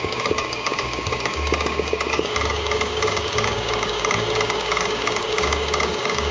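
KitchenAid stand mixer running with its paddle attachment, creaming peanut butter and sugar: a steady motor whine with a fast, even clatter from the paddle and gears. The whine shifts a little higher about two seconds in.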